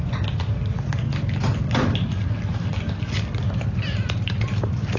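Several cats crunching dry kibble, with many quick irregular crunches. One cat meows about four seconds in. A steady low hum runs underneath.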